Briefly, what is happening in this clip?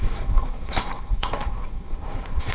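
Irregular small clicks and rustles of hands handling makeup items and clothing close to a clip-on microphone.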